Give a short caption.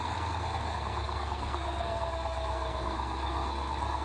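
Heavy tractor diesel engines running under load as a Ford FW-60 four-wheel-drive tractor tows a forage wagon through soft field ground; the engine note shifts up and down several times.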